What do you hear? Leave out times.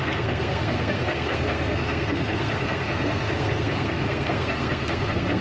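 Truck engine idling steadily, with a few faint clicks on top.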